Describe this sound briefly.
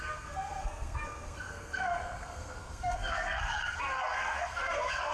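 A pack of rabbit-hunting hounds baying and yelping on a chase, many voices overlapping.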